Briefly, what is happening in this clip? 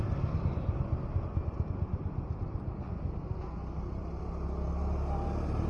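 Street traffic heard from a moving e-bike: a steady low rumble of wind and road noise.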